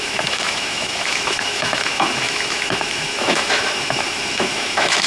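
Light clicks and knocks of plastic toy kitchen pieces being handled, with one sharper knock about halfway through, over steady videotape hiss.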